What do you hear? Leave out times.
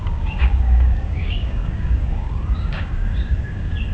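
Distant siren wailing in two slow rises and falls, over birds chirping and a steady low rumble.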